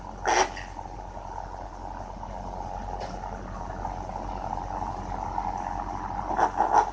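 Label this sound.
laptop speaker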